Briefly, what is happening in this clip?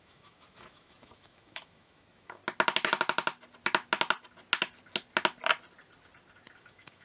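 Gloved hands handling metal power steering valve parts on a workbench: scattered light clicks and knocks.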